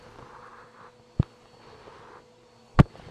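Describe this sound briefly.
A vacuum cleaner running steadily with a constant motor whine, its air noise swelling and easing.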